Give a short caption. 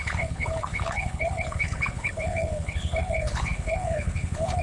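Water splashing and sloshing in irregular bursts as cut fish pieces are rinsed in a plastic basket in river shallows.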